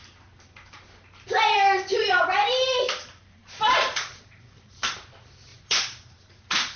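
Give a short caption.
Metal crutches clacking against each other in a mock fight.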